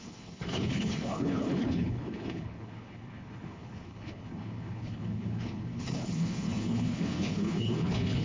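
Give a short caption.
Bus engine running and road noise heard from inside the cabin while driving, a steady low hum. Two bursts of hissing cut in.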